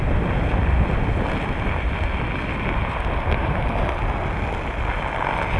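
Jeep Wrangler Unlimited crawling slowly past over packed snow: a low engine rumble with its tyres rolling through the snow, and wind rumbling on the microphone.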